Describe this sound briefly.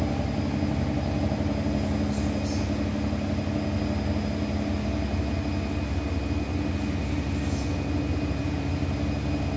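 Boat engine running steadily, a low engine hum that holds an even pitch.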